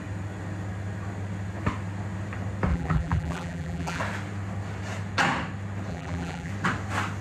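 Several short knocks and clatters of household handling, the loudest about five seconds in, over a steady low hum.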